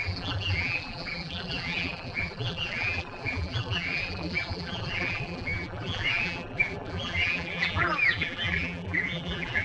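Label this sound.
magpie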